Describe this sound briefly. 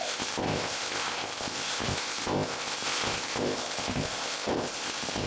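A fireworks battery firing: a run of sharp bangs and pops.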